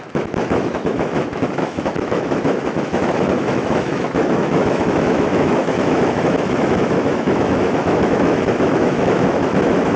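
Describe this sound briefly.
Fireworks and firecrackers going off.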